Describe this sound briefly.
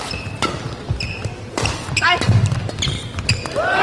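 A badminton rally.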